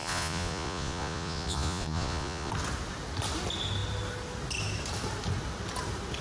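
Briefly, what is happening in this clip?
Badminton rally.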